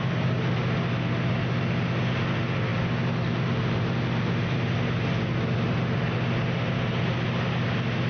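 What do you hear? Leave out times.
A large engine running steadily, a low, even drone with no changes.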